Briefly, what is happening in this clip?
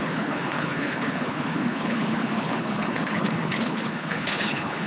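Spray-paint cans and painting tools being handled: scattered light clicks and small metallic rattles, a few at a time, over steady outdoor background noise.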